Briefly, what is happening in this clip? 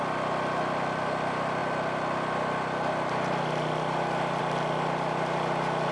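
Wire-feed (MIG) welder laying a bead on the mixer drum's cast-iron seam.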